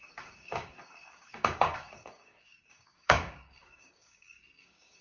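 Hard plastic track pieces of a Catit Senses 2.0 cat play circuit clicking and knocking as they are handled and pressed into place. A few light clicks, two louder knocks close together near two seconds in, and the loudest sharp knock a little after three seconds in.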